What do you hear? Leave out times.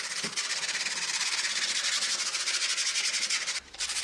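Wooden hand-saw handle clamped in a vise, being sanded by hand with sandpaper.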